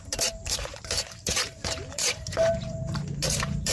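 Pestle and spoon working green papaya salad in a mortar: quick, even scraping strokes, about three or four a second, with a few ringing clinks.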